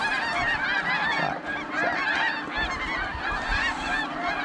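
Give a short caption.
A large flock of snow geese calling, many short high calls overlapping into one continuous din.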